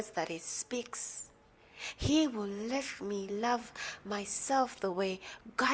The Book Cafe, Harare, Zimbabwe - More Blessings, “Kiss me good-bye…”
More Blessings, “Kiss me good-bye…”
more poems and an intro archived at :